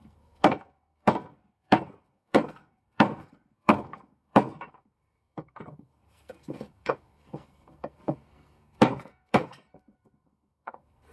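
Wooden baton striking the spine of a Root 2.0 bushcraft knife, batoning the blade down through a piece of wood to split it. A steady run of about eight hard thunks, roughly one every two-thirds of a second, then a stretch of lighter knocks, then two more hard blows near the end.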